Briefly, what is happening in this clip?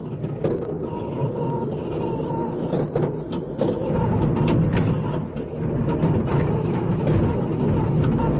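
Miniature fairground ride train running along its track.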